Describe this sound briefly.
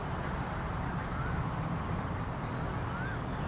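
Steady rumble of city traffic.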